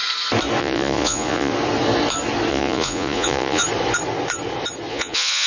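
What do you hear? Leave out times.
Metalworking on steel from a coil spring.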